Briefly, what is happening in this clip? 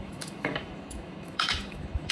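Chopsticks and cutlery clinking against china plates and a small sauce bowl while food is picked up: about seven scattered sharp clicks.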